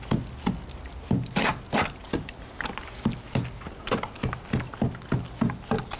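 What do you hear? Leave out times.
Long wooden pole repeatedly pounding a stiff, wet lime putty and sharp sand plaster mix in a plastic tub.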